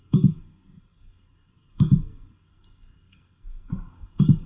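Computer mouse clicking, a handful of short single clicks spaced irregularly, picked up by the desk microphone while working menus in recording software.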